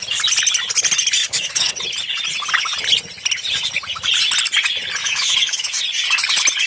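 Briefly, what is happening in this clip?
A large flock of budgerigars chattering without a break, a dense mass of many overlapping high chirps and squawks.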